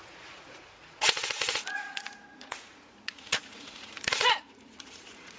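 Airsoft M4 electric rifle firing a rapid burst of about half a second, followed by a few single shots. A short shout comes near the end.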